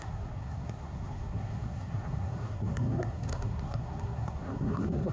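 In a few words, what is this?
crunching noise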